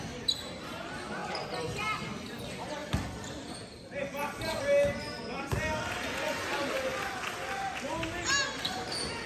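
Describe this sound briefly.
A basketball bouncing on a hardwood gym floor during a game, with scattered voices of players and spectators echoing in the gym.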